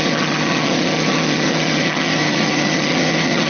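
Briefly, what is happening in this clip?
An engine running steadily at one constant speed, with a few faint taps now and then.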